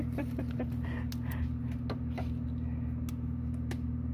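Scattered light clicks and rattles of hands working a car radio wiring harness with a wire stripper, over a steady low hum.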